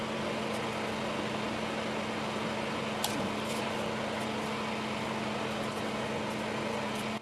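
Steady whirring hum of a fan-like machine with a low drone under it, with a faint tick about three and a half seconds in and a brief dropout near the end.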